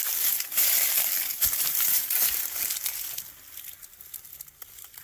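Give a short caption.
Footsteps crunching through deep, dry fallen leaves, several steps close together.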